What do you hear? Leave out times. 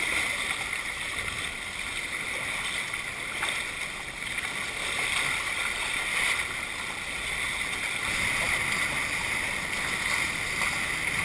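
Steady rush of water and wind as a Tornado catamaran's hull cuts through choppy water under sail.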